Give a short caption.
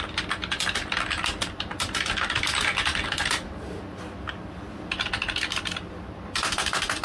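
Typing on an LGA-K3200 wired keyboard: quick runs of key clicks and keystrokes, broken by a few short pauses.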